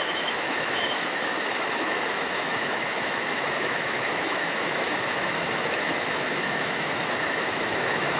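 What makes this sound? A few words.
insects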